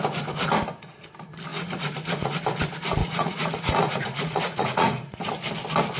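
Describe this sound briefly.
Cauliflower being grated by hand on a flat steel grater.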